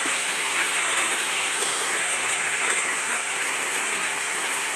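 Heavy rain falling steadily on leaves and vegetation, an even hiss with no breaks.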